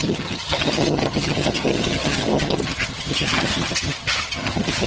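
Roof tear-off: irregular scraping and clatter of roofing shovels prying old asphalt shingles off the deck.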